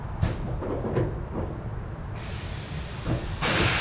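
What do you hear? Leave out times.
Compressed air hissing out of a roller coaster train's pneumatic system at the station.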